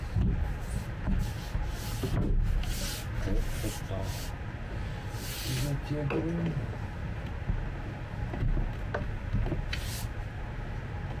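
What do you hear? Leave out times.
Laminated chipboard top panel being fitted onto its dowels and pressed down onto the cabinet sides.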